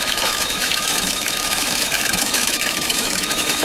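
Hard plastic wheels of a pushed toddler ride-on car rolling over a concrete path: a steady, rough, crackly rumble. A thin, steady high tone sits above it.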